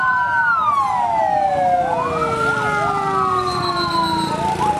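Several fire-engine sirens wailing at once, their pitches gliding slowly and crossing one another, mostly drifting downward.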